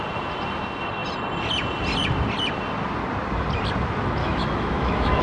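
Steady jet noise from a Boeing 787's engines at climb-out thrust. Several short bird chirps sound over it, about half a second in and again around three and a half to four and a half seconds in.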